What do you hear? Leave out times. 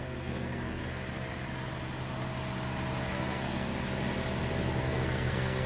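A motor vehicle's engine running at a steady pitch, slowly growing louder as it comes closer.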